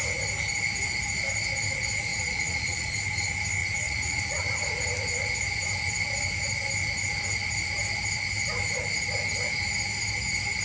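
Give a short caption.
A steady chorus of insects: several constant high tones, the highest finely pulsing, over a low hum, with faint short sounds scattered through it.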